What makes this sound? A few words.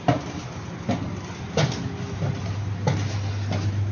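knocks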